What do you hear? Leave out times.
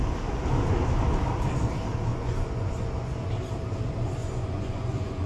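MTR Kwun Tong line M-train running at speed through a tunnel, heard from inside the car by the doors: a steady low rumble of wheels on rail with a constant mid-pitched tone over it.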